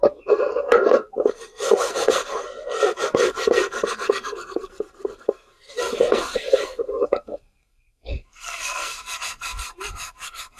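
A metal cooking pot scrubbed by hand, rapid rubbing strokes against the metal with a few sharp knocks of the pot. The scrubbing stops briefly about five and seven seconds in, then goes on lighter and higher near the end.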